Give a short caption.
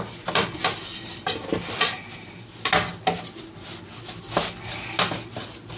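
Long thin wooden rolling pin (oklava) rolling out stiff dough on a floured stone countertop: a dry rubbing with many irregular light clicks and knocks as the pin rolls and shifts under the hands.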